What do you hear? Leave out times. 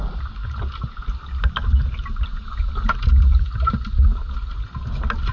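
Muffled underwater noise heard through a diving camera's housing: uneven low rumbling and thumps with scattered sharp clicks, over a faint steady high whine.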